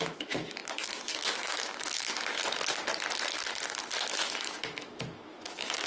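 Clear plastic packaging crinkling and crackling as it is peeled open by hand, a dense run of crackles with a brief pause about four and a half seconds in.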